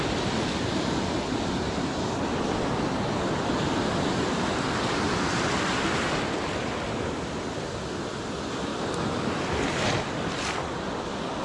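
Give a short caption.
Ocean surf breaking on a beach.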